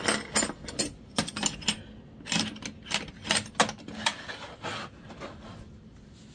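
Steel wrenches and hand tools clinking and clattering as they are gathered up and put into a small green S-K steel tool box, its metal lid shut on them. The handling gets quieter in the last couple of seconds as the box is pushed across the wooden bench.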